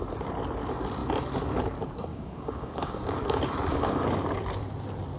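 Remote-control toy Mack truck driving across a laminate floor: its small electric motor and plastic gears whirring, with rattling and scraping from the plastic wheels and trailer.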